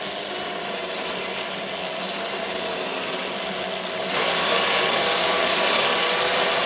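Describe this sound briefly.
Cordless drill driver running a drill-and-tap bit into acrylic sheet, cutting an M5 thread lubricated with WD-40.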